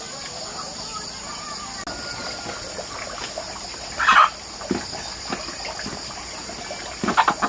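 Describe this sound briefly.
Chickens clucking and calling now and then over a steady high buzz of insects.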